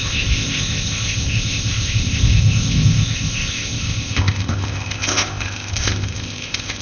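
Bicycle drivetrain spun by hand on a work stand: the chain runs over the rear cassette while the freehub's pawls buzz steadily, followed by a few sharp clicks and knocks in the second half.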